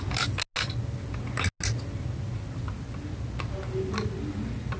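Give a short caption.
Lego plastic parts clicking as they are worked apart by hand.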